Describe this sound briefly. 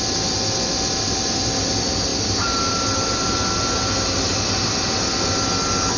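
Agie Agietron Advance 3 CNC EDM running under power with a steady hum and hiss. Over this, a higher whine starts and stops several times as the DC servomotors move the ram head over the tool-changer rack, with a few light clicks in between.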